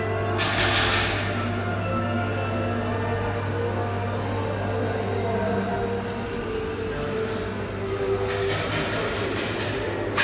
Central Area, Cluj-Napoca, Rumänien - Cluj, cinema Florin Piersic, foyer
Inside the cinema foyer. The sounds of a christmas movie advertisment
and barsounds from the attached restaurant mixing up in the reverbing stone and glass architecture with a deep ventilaltion hum.
international city scapes - topographic field recordings and social ambiences